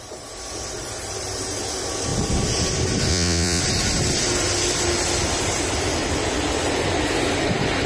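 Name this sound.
freight train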